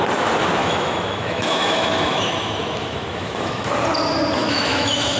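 Badminton rackets striking a shuttlecock during a doubles rally: a few sharp hits, the loudest about one and a half seconds in, each ringing on in the large hall.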